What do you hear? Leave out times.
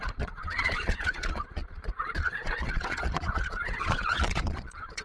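Onboard sound of an electric RC buggy driving over wet gravel: the motor's whine rises and falls with the throttle, over the rumble of the ride and many sharp knocks as the tyres and chassis bounce over stones.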